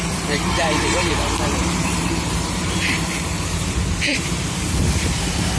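An engine idling steadily with a low, even hum. Faint voices talk in the background.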